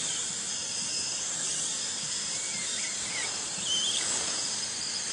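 A steady hiss, with a few faint short squeaks through it.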